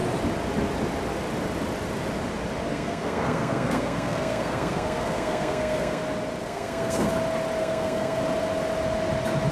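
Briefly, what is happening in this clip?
Seibu new 101 series resistance-controlled electric train running, heard from inside the passenger car: traction motor and gear whine over rail and wheel noise.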